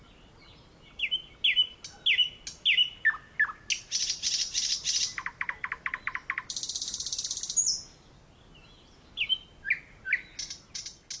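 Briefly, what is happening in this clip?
Woodland songbirds singing and calling.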